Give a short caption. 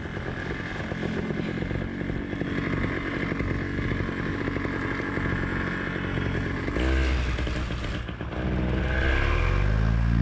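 Vittorazi Moster two-stroke paramotor engine running steadily at part throttle.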